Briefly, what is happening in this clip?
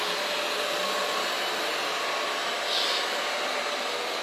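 Steady whirring of a radio-controlled model tractor's electric drive as it pulls a loaded tipper trailer, over a continuous hiss of background noise.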